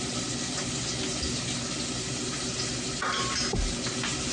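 Sliced red onion frying in oil in a saucepan, a faint steady sizzle, with a couple of brief clatters about three seconds in. Near the end the sizzle turns much louder, with a wooden spatula stirring the onion.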